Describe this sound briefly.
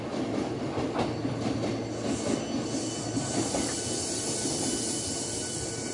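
Hankyu 9300 series electric train pulling out and picking up speed past the platform: its motor whine rises in pitch as it starts, and the wheels clatter over rail joints as the cars pass.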